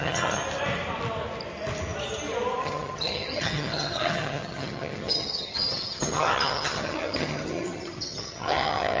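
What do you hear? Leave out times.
Basketball game sounds in a large hall: the ball bouncing on the court, short high sneaker squeaks and players shouting.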